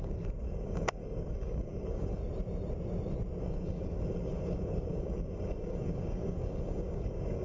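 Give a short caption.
Steady road and wind noise of a moving car, heard from inside the cab.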